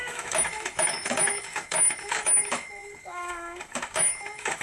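Vintage Fisher-Price Parking Ramp Service Center toy garage being played with: a string of irregular plastic clacks and clicks, several of them followed by a short, high, bell-like ring.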